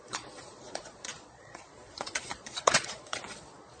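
Tarot cards handled: faint, scattered light clicks and rustles, a little busier in the second half.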